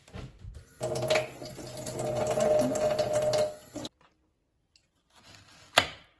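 Kitchen tap running into a stainless-steel sink as a strawberry is rinsed under the stream. The water runs for about three seconds, with a steady tone in it, then cuts off suddenly. Near the end comes a single sharp knock of a knife cutting through a strawberry onto a bamboo cutting board.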